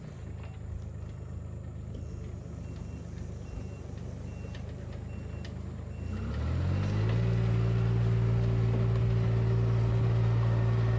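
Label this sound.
excavator engine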